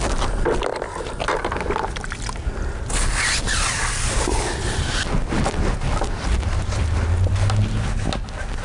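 Brushes scrubbing a wet, cleaner-soaked car tire and alloy wheel: a stiff tire brush rasping on the rubber, then a thin lug-nut brush, with scattered clicks and knocks.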